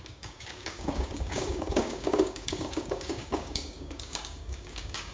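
A pet raccoon rummaging in a plastic toy kitchen oven and its pull-out tray: a run of light, irregular plastic clicks and rattles.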